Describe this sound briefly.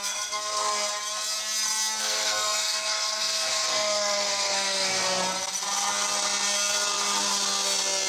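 Oscillating multi-tool running steadily.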